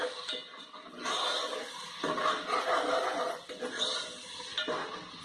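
Onions and ginger-garlic paste sizzling in oil in a metal pot, stirred with a metal ladle that scrapes the pot in uneven strokes.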